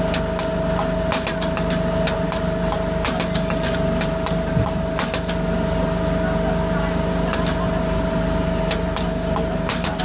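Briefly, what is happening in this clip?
Rossi EasyVac automatic fish vaccination machine running while vaccinating sea bass.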